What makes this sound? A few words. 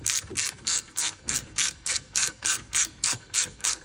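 ratchet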